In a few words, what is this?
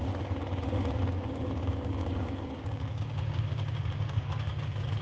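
truck engine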